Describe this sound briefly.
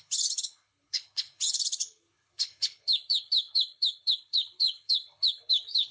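A kinoi songbird singing: long, rapid trills of evenly repeated notes, broken by sharp higher chirps and one high whistled phrase that rises and falls.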